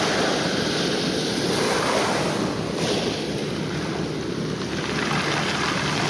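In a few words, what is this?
waves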